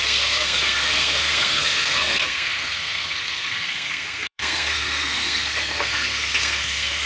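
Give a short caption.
Tomatoes and spices sizzling in hot mustard oil in a steel kadhai, stirred with a metal spatula.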